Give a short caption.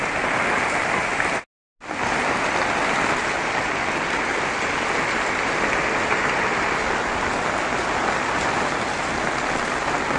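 Heavy rain falling steadily on a concrete yard, with roof runoff pouring and splashing onto the wet ground.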